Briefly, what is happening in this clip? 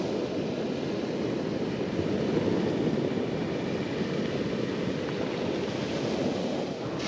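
Surf on the shore mixed with wind buffeting the microphone.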